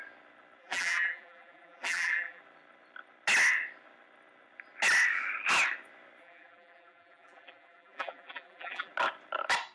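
Dog barking: six loud single barks spaced about a second apart, then a run of shorter, quieter sounds. The sound cuts out briefly before a louder, denser stretch starts near the end.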